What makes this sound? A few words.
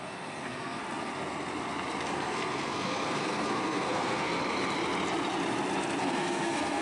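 bus engine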